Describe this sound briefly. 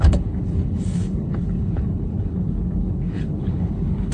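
Steady low hum of office air handling, with hands working on a desk.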